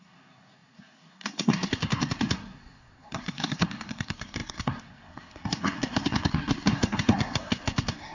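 Paintball markers firing in three rapid strings of shots, about ten a second, with short gaps between the strings. Shouting voices follow near the end.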